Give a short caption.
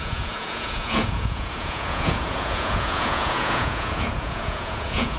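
Steam locomotive hauling a train of coaches past.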